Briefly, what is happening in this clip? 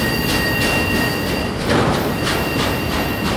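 Autorack freight cars rolling past close by, a steady rumble with clicks of steel wheels over the rail.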